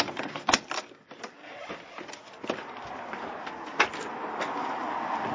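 A door being opened, with a run of sharp clicks and knocks from its latch and frame in the first couple of seconds. Then a steady outdoor background noise swells up and holds, with one more sharp click about four seconds in.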